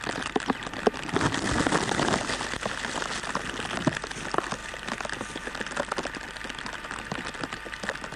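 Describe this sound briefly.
Steady rain falling, with many sharp drop ticks.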